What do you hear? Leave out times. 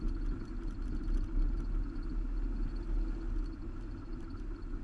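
Subaru Baja driving steadily along a gravel road, heard from a camera on its roof rack: steady engine, tyre and road noise over a low rumble, with scattered light ticks.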